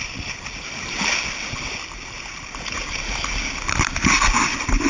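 Steady rush of water along the hull of a moving boat. About four seconds in, a few sharp knocks and a louder rush of splashing.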